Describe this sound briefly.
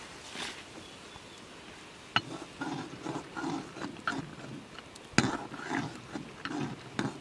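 A ladle stirring in a blackened metal cooking pot over a wood fire.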